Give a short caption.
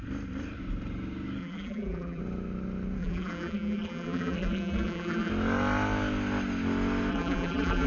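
Can-Am Outlander ATV engine idling low.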